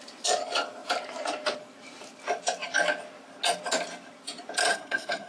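ER32 collet nut on a lathe collet chuck being tightened with a C-spanner: irregular metallic clicks and clinks as the spanner's hook engages the nut and turns it, with a few sharper clicks.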